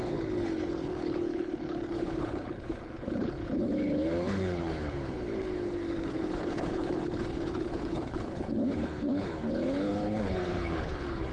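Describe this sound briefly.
Dirt bike engine being ridden on a trail, revving up and falling back over and over.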